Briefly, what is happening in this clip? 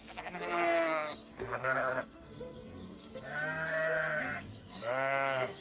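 Farm animals bleating.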